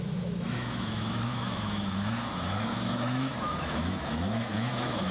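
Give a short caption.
Off-road trial vehicle's engine revved up and let back down again and again, its pitch swinging up and down repeatedly.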